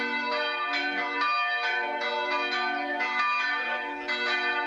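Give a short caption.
Church bells pealing: several bells struck over and over, their ringing tones overlapping in a continuous peal.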